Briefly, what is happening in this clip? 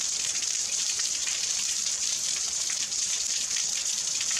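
Steady rain falling, a dense, even hiss with individual drops flecking through it.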